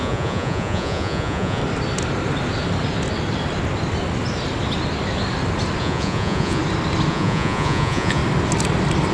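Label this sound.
boat engine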